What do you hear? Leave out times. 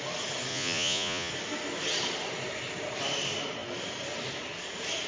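Several electric 1/10-scale RC drift cars running laps, their motors giving high-pitched whines that rise and fall as they speed up and slide through the corners.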